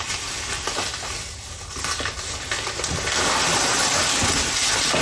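Bubble wrap and cardboard rustling as a wrapped box is slid out of a shipping box: light handling noises at first, then louder crinkling from about three seconds in.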